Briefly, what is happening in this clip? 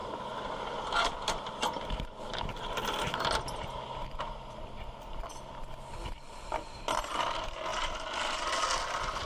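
Tow truck engine idling.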